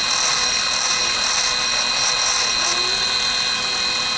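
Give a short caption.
Scroll saw running with a steady hum as its blade cuts through 15 mm teak from a drilled hole.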